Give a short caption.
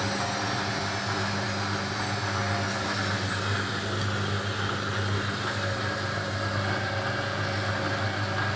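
Hotpoint WF250 front-loading washing machine spinning its drum between rinses.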